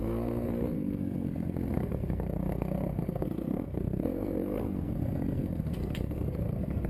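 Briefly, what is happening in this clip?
Dirt bike engine heard close up from the rider's helmet, revving up and down over and over as it is ridden along a rough forest trail, its pitch rising and falling with the throttle. Occasional knocks and rattles come from the bike over bumps.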